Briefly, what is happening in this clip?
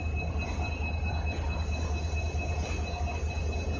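Indian Railways diesel locomotive standing and running at idle: a steady low rumble with a thin, high, unwavering whine over it.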